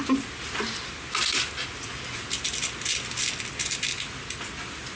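A Beeman R7 breakbarrel air rifle being cocked, with a sharp click about a second in. This is followed by light clicks and rattles of pellets in a small metal tin as a pellet is picked out to load.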